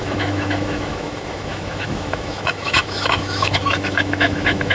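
Dog panting softly, a quick run of short breaths, about four or five a second, that starts about halfway through after a quieter stretch.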